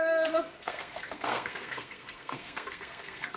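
Meatballs in thick gravy stirred in a pan with metal tongs: wet, splashy noise with scattered small clicks. A voice holds a single note for the first half-second or so before the stirring is heard.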